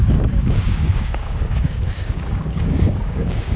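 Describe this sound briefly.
Wind buffeting the camera microphone of a moving rider, a steady low rumble, with the ridden horse's hoofbeats thudding irregularly on wet turf.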